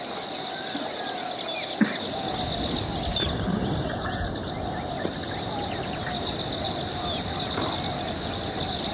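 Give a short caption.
Steady droning of insects at several fixed high pitches, with faint scattered bird chirps beneath.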